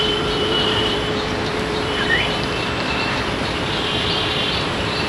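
Outdoor background: a steady hiss with a low steady hum, and faint thin high whistles from distant birds, each about a second long, with one short upward chirp about two seconds in.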